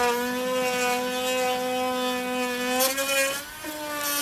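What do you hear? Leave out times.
Handheld rotary tool cutting a hole through the wall of a clear plastic storage box: a steady motor whine whose pitch sags as the bit bites into the plastic and picks up again as it eases.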